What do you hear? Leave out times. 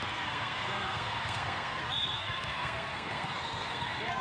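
Steady din of a large hall with several volleyball courts: many overlapping voices from players and spectators, and volleyballs being hit and bouncing on the courts.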